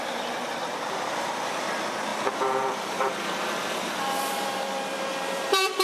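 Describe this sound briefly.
Lorries' horns sounding as tractor units drive past, over steady engine and tyre noise.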